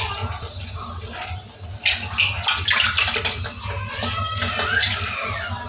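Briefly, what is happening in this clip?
Shallow water splashing in a tub as live river crabs are poked with a stick.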